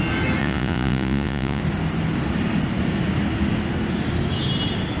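Heavy city road traffic: the steady, dense rumble of car, motorbike and bus engines and tyres passing close by, with a faint high-pitched tone near the end.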